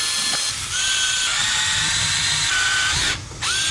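Cordless drill with a 1/8-inch bit drilling through a metal mounting plate held in a vise: a steady motor whine that eases off briefly about a second in, stops a little after three seconds, then comes back for one short final burst.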